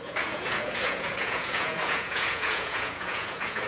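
Audience applauding, starting about a third of a second in and thinning out near the end, in a response to a joke from the preacher.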